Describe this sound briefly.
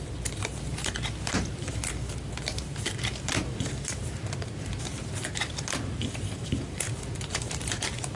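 Trading card packs and cards being handled on a table: scattered sharp clicks and taps with wrapper crinkling.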